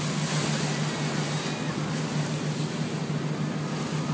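Motorboat engine running steadily with a constant low hum, under a wash of wind and water noise.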